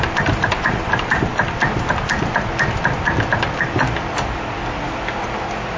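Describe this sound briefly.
Socket ratchet clicking rapidly in runs as it is swung back and forth on the alternator-rotor bolt of a seized motorcycle engine, trying to rock it free.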